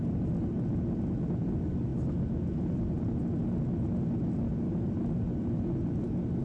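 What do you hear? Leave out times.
Steady cabin noise inside a Boeing 737-700 in flight: the low rush of its CFM56-7B jet engines and the air streaming past the fuselage, with a steady low hum running through it.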